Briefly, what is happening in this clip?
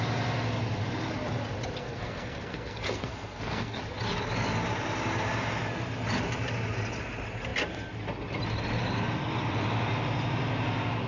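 Mack R-model semi truck's diesel engine running steadily while backing up a lowboy trailer, heard from inside the cab.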